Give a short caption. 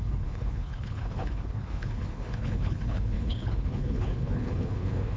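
Steady low rumble of a car's engine and tyres on the road, heard from inside the cabin while driving.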